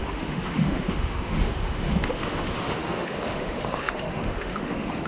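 River water flowing and lapping close around a wading angler, with wind buffeting the microphone and scattered small clicks.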